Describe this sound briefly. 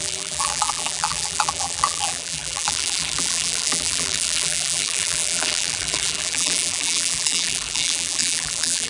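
Metal spatula scraping and clacking against a metal wok as corned beef and sliced hot dogs are stir-fried, with frequent sharp scrapes over a steady sizzle of frying oil.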